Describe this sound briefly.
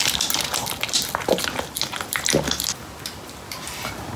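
Crumpled foil yogurt lid crinkling and crackling as a small terrier licks yogurt off it.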